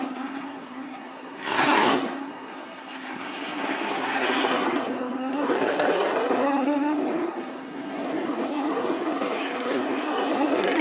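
A performance car's engine accelerating hard as it pulls away. Two short, loud bursts of revving near the start are followed by three long pulls in which the engine note climbs and then drops back with each gear change.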